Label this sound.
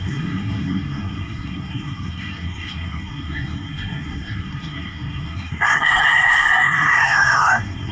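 rooster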